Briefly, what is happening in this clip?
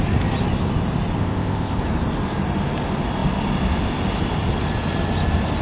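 Kawasaki Ninja 250 parallel-twin motorcycle engine running as it is ridden around, under a steady low rumble of wind on the microphone.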